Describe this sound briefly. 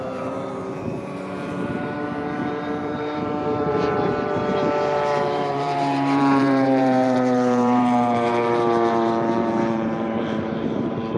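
Radio-controlled model airplane flying past overhead.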